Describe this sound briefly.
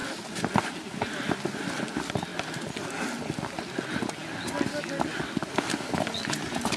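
Footsteps of several people walking on a stone-paved path, a scatter of irregular taps and scuffs, under indistinct chatter of other people.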